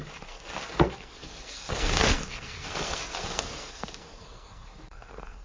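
Plastic bags and foam packing wrap rustling and crinkling as they are handled on a tabletop, with a short knock about a second in and the loudest crinkle about two seconds in.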